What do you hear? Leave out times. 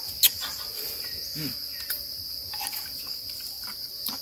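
Insects droning steadily on a high pitch.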